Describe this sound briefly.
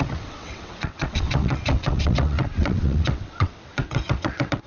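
Rapid, repeated chopping.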